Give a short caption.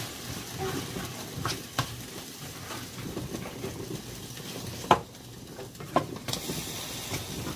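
Ground meat sizzling in a stainless steel pan while a spatula stirs and scrapes through it, with a few sharp knocks of the spatula against the pan.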